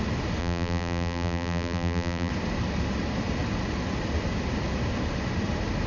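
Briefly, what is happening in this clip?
A car driving.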